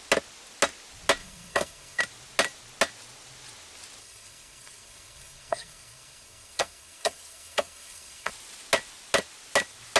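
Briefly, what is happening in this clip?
A cleaver chopping lemongrass stalks on a thick wooden block, in sharp single strokes.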